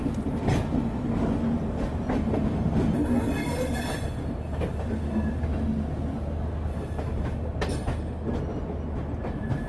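Passenger train coaches rolling along the track, with steady rumbling and irregular wheel clacks over rail joints and points. A brief high wheel squeal comes about two and a half to three and a half seconds in.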